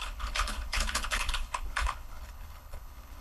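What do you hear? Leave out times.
Keystrokes on a Motospeed CK61 60% mechanical keyboard, faint: scattered key presses and short runs.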